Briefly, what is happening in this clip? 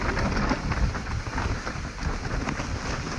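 Mountain bike ridden fast down a rough trail: wind buffeting the microphone, with a constant rattle of knocks from the tyres and bike over the rough ground.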